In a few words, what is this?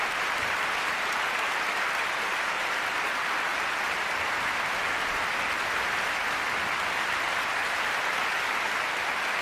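audience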